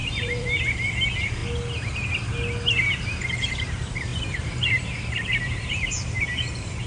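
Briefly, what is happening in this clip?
Many small birds chirping and twittering without a break, over a steady low hum.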